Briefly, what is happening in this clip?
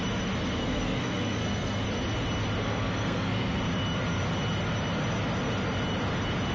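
Engine room machinery on a container ship running at full din: a loud, constant hum of engines and pumps, with a few steady high whines above it.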